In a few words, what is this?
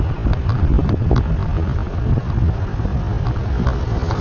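motorcycle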